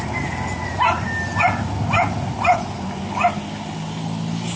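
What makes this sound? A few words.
dog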